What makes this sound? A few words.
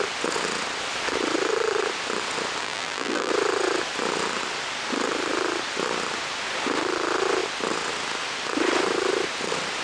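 cat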